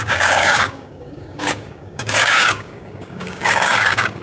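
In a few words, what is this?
trowel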